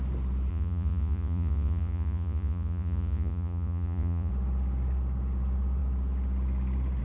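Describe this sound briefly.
A motorboat's engine running steadily under way, a low, even drone, over the rushing of water in its wake.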